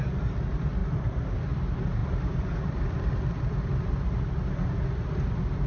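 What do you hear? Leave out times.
Steady low rumble of road and engine noise inside a moving car's cabin.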